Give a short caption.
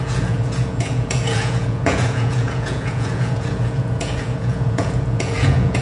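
A spoon scraping and clinking against a frying pan as thick mushroom gravy is stirred.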